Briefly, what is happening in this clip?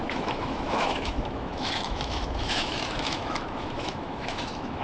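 Dry leaf litter crunching and rustling in a few short, separate crackles, the sound of people shifting on a leafy forest floor.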